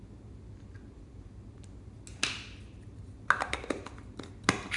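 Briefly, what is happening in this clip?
Small plastic pear-shaped container being handled.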